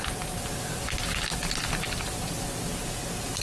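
A few faint light clicks of plastic Technic-style beams being handled and knocked together, clustered in the first two seconds and again shortly before the end.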